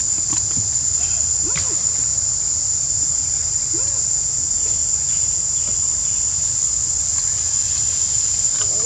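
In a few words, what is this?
insects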